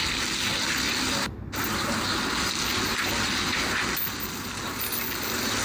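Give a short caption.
Water from a hose spraying and splashing onto a wet tiled floor, a steady hiss.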